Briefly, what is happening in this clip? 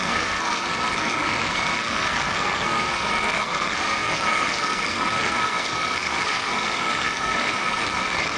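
Battery-powered model locomotive running along garden railway track: its small electric motor and gearbox make a steady whine over the rumble of the wheels on the rails.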